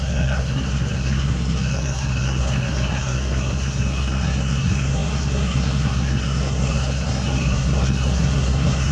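Kubota L5018 tractor's diesel engine running steadily, slowly growing louder.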